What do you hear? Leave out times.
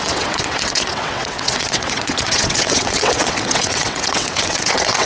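KitKat wrappers being torn open and crinkled by hand: an irregular run of crackles and rustles.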